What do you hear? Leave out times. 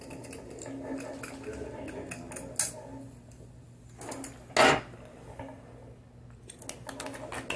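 Short sprays from a pump spray bottle of face mist.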